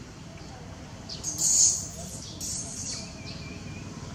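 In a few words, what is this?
animal call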